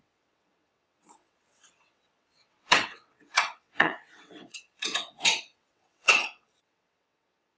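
Plastic side-release buckle and metal buckle mount of a wooden paracord jig clacking and knocking as a finished paracord collar is unclipped and lifted off, about six sharp clacks over three and a half seconds.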